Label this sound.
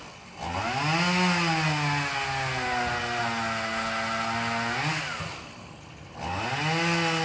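chainsaw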